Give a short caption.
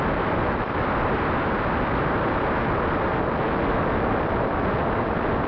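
Radio-controlled Cessna 188 model plane in flight, heard from its onboard camera: a dense rush of propeller and wind noise with faint steady motor tones.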